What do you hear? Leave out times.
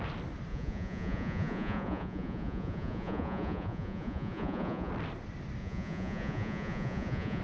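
Airflow rushing over a skydiver's helmet-camera microphone during flight under an open parachute canopy: a loud, steady rush that swells in gusts several times.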